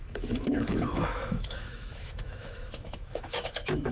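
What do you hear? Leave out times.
Screws and a small cover being fastened by hand on a small box at the foot of a metal service mast.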